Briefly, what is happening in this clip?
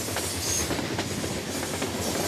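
Freight cars of a Norfolk Southern mixed freight train rolling past close by, their wheels running over the rails, with a few brief high-pitched wheel squeals.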